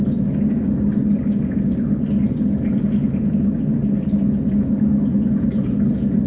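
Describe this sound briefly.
Water circulating and bubbling through a multi-tier aquarium rack, a steady rushing with a constant low hum and faint scattered drips.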